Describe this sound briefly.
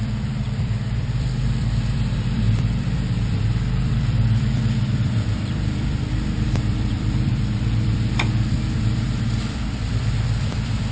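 A steady low mechanical rumble that slowly grows louder, with a few faint ticks.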